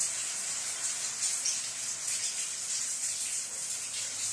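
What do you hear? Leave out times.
Heavy rain pouring down steadily, mixed with a stream of milk being poured into a hot pan of melted butter and tuna, where it bubbles.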